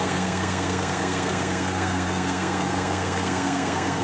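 Kubota DC70 combine harvester's diesel engine running steadily with a constant low hum while the machine cuts and threshes rice.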